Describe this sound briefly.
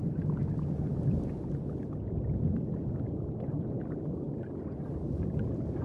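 Underwater ambience: a steady low rumble with faint scattered clicks.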